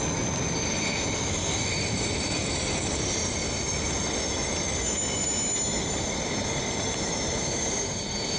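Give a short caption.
Passenger train's wheels squealing as it pulls out slowly over the station tracks.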